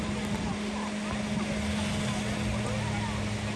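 A steady low hum over outdoor background noise, with a lower hum joining in the second half.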